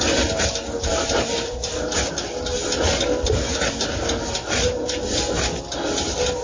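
Hands kneading and shaping bread dough on a counter: faint, irregular rubbing and pressing, with one sharp knock about three seconds in.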